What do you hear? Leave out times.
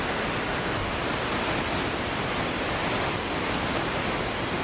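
Steady, dense rushing of Victoria Falls, water plunging into the gorge.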